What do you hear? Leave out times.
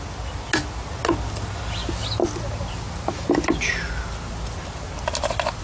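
Chisel being driven with a wooden club, chopping a mortise into green wood: six sharp knocks.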